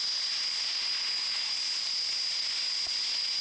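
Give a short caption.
Panavia Tornado GR1's twin RB199 turbofan engines running as the jet taxis, a steady high-pitched whine over engine noise.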